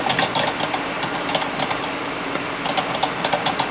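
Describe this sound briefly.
Hamster running in a crooked wire-mesh exercise wheel, the wheel rattling and clicking rapidly in long runs.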